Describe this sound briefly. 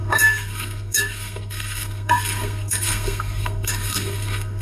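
Metal fork tossing chopped apple pieces in a glass mixing bowl: soft rustling of the fruit, broken by about half a dozen sharp, ringing clinks of the fork against the glass at uneven intervals.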